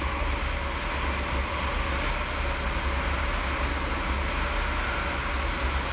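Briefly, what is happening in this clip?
Eurocopter AS350 B3e helicopter in flight, its rotor and turbine giving a steady, loud drone.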